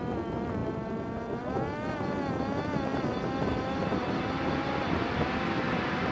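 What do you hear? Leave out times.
Parrot Disco fixed-wing drone's electric motor and pusher propeller whining in flight over heavy wind rush.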